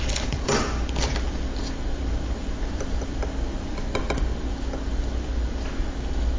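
Light clicks and taps of metal forceps and glass microscope slides being handled on a table. Several sharp clicks come close together in the first second, then fainter scattered ticks follow about three to five seconds in, over a low steady hum.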